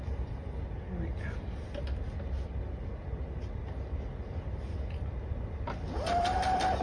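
Electric sewing machine stitching a seam through layered quilting cotton, with a steady low hum. About five and a half seconds in it runs faster for just over a second, its motor whine rising, holding and dropping back.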